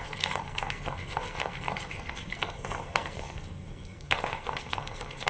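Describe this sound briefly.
Metal fork whisking flour and water into a thick batter in a bowl, clicking and scraping quickly against the sides.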